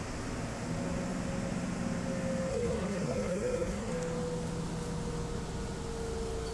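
Interior running noise of a New Flyer DE60LFR diesel-electric hybrid articulated bus with an Allison EP50 hybrid drive. A steady drive hum is overlaid by a whine that falls slowly in pitch over several seconds, with a lower hum dropping away about five and a half seconds in.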